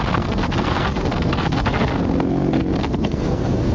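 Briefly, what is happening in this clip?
Rally motorcycle engine running under way.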